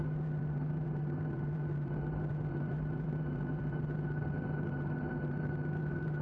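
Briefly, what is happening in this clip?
Airliner's jet engines heard from inside the cabin, running steadily at low power while the plane taxis: an even drone with a constant low hum and a thin high whine over it.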